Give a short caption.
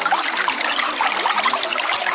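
Running water trickling steadily, like a small stream, with no break or change.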